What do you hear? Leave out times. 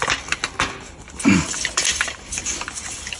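Scattered light plastic clicks and taps from a fuel filter housing being handled and its locking ring turned.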